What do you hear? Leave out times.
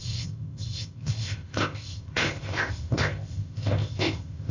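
Light hand sanding of a cured polyurethane finish on a segmented maple vessel with 320-grit sandpaper, a scuff-sand between coats.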